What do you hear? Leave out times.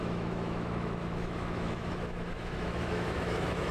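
Diesel engines of farm tractors driving past one after another on a road, a steady low drone that shifts in pitch as each one goes by.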